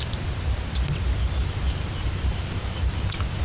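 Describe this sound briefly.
Insects chirring steadily in a grassy field, over a low, steady rumble with a few faint clicks.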